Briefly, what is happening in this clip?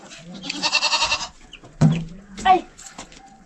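Goats bleating.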